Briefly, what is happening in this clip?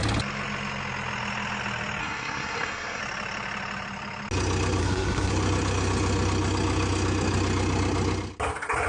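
Engine running and idling sounds in several sections that switch abruptly from one to the next.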